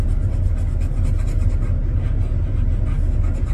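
Colored pencil scratching on a paper card in repeated short strokes as a small shape is colored in, over a steady low hum.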